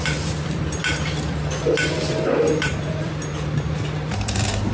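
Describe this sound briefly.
Metal engine parts being handled on a workbench, with scattered clinks and knocks.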